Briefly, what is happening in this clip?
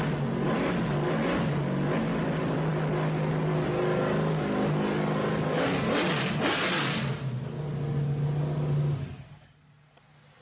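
A 1964 Chevy Nova late model race car's engine idles loudly and is blipped several times, the revs rising and falling.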